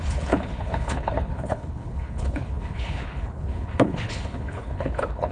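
Small hand squeegee pushed across wet paint protection film on a car's rear gate panel, working the soapy slip solution out from under it: a scatter of short rubbing strokes with one sharper tick about three and a half seconds in, over a low steady hum.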